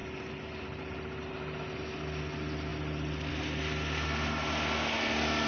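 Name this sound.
motorboat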